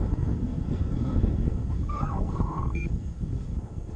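Wind buffeting the camera microphone of a paraglider in flight: a steady low rumble. About two seconds in there is a brief higher wavering sound, then a short beep.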